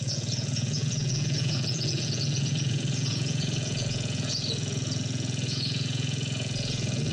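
Motor scooter's engine running steadily at low speed as the bike rolls slowly along, heard close from the rider's handlebar camera.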